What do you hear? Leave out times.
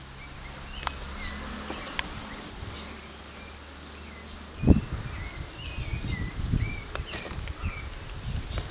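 Forest ambience with a steady high insect drone and small repeated chirps.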